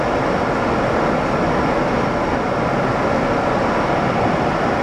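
Steady rush of airflow and motor noise from a Volantex Ranger G2 RC plane in low, level flight, heard through its onboard microphone.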